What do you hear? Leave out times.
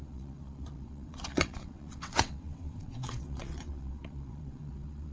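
Square card map tiles being handled: a few short taps and slaps of card against card and the wooden tabletop.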